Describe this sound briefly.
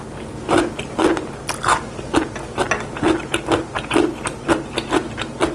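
Close-miked mouth sounds of a person chewing and biting noodle soup with fish roe and milt: soft wet chews broken by scattered crunches.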